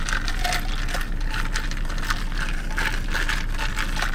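Wide plastic boba straw pushed up and down and stirred in a sealed bubble tea cup, scraping and clicking against the plastic lid and cup in many short irregular scratches.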